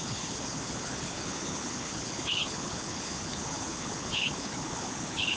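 Evening outdoor ambience beside a wood-burning camp stove: a steady soft rush of noise, with three short high chirps from a small animal, about two, four and five seconds in.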